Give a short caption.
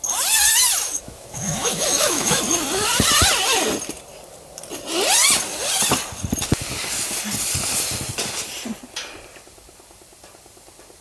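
Rustling of a puffy sleeping bag and bedding as a person climbs into bed and settles under it.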